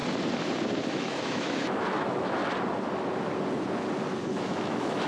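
Steady outdoor wind and water noise, with brief swells of rushing hiss about one and a half seconds in and again near the end.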